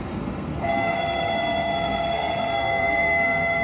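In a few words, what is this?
departure bell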